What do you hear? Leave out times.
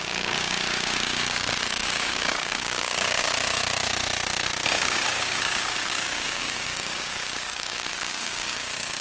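Quarters sliding and pouring out of a tilted plastic tub into a plastic bucket.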